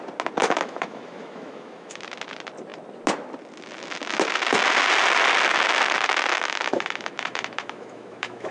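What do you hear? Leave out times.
Fireworks display: aerial shells bursting in a long run of sharp bangs at irregular intervals, some trailing off in a short echo.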